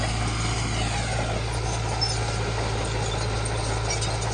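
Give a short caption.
Diesel engine of heavy construction equipment running steadily under work.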